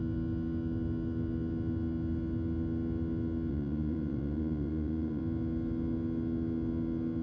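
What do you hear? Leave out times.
Cabin noise of a Boeing 737-800 climbing out after takeoff, heard from a window seat just ahead of the wing: the CFM56-7B turbofan's steady low rush at climb thrust, with two strong, steady humming tones over it.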